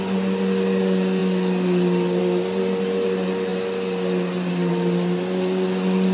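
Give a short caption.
Bernina 6100 upright vacuum cleaner running as it is pushed back and forth over carpet, its motor pitch stepping slightly up and down with the strokes.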